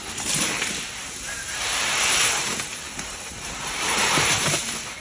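Gloved hands squeezing and kneading wet, foamy soap in a plastic tub: wet squishing and sloshing that swells three times.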